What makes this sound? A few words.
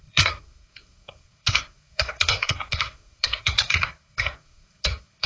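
keyboard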